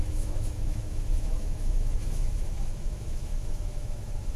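Loud, low rumble of a moving bus's engine and road noise, heard from inside the cabin, with a faint steady hum in the first couple of seconds.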